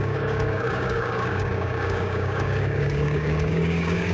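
SWM Six Days 440's 445 cc single-cylinder engine running as the bike rides along, its pitch climbing slowly and steadily as it gathers revs.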